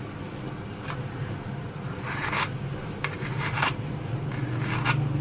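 Kitchen knife blade scraping against the rim of a stainless steel bowl as dough is trimmed off, a series of short scrapes, over a low steady hum.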